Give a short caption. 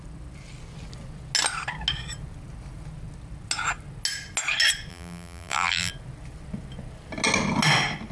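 Ceramic bowls clinking against the rim of a large salad bowl as chopped vegetables are tipped in: scattered sharp clinks, some single and some in quick clusters, with quiet gaps between.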